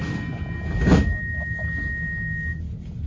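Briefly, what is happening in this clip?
Inside a C25 metro train car.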